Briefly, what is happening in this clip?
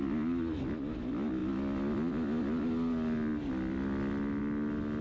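Dirt bike engines revving and running, their pitch rising and falling.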